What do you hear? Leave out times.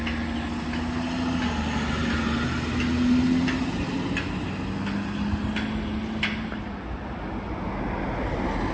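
Emergency vehicle siren giving a single wail.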